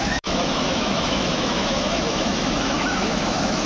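Waterfall and rocky mountain stream rushing steadily, with faint voices behind it. The sound cuts out for an instant about half a second in.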